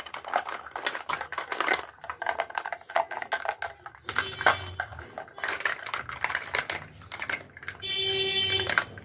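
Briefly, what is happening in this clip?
Plastic toy fruits and vegetables clacking, tapping and knocking together as they are handled and tipped out of a plastic basket: a long run of sharp clicks with short pauses.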